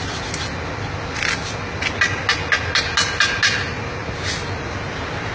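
A quick run of about eight sharp, ringing knocks over a second and a half, starting a little over one and a half seconds in, above a steady low rumble of city background noise.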